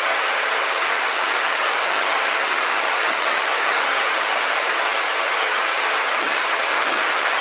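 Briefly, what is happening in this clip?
Water rushing down a three-tiered rocky waterfall: a loud, steady roar of white water that stays even throughout.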